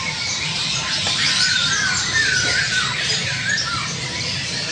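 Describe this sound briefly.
Many caged birds calling at once: a dense, overlapping chorus of high chirps and whistled calls.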